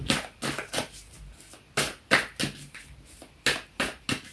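Tarot cards being shuffled by hand: a run of short, soft swishes and slaps at an irregular two or three a second.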